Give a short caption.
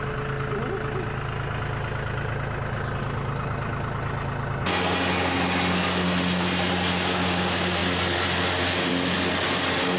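Green John Deere tractor's engine running steadily.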